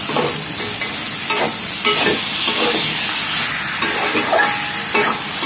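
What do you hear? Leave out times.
Thin-cut potatoes sizzling as they fry in oil and cooked spice masala in a metal karahi, with a metal spoon scraping and knocking against the pan as they are stirred and tossed.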